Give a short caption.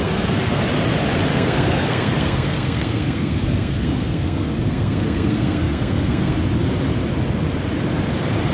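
Rough storm surf breaking and washing up a sandy beach, a steady heavy rush with wind buffeting the microphone.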